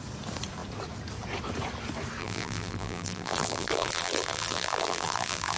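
German Shepherd dog barking, a quick run of several barks lasting about two seconds, starting a little over halfway through.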